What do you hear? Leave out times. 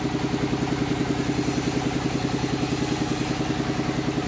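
Sawmill machinery running steadily with an engine-like drone.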